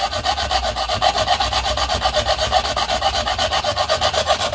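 Small hand hacksaw cutting through a sheet-metal plate in quick, even strokes, a steady rasping scrape that starts abruptly.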